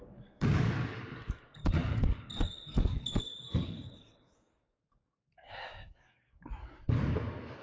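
Basketball bouncing hard on a court during one-on-one play: a string of sharp dribble bounces, with a high squeak running briefly in the middle and a short lull about halfway through.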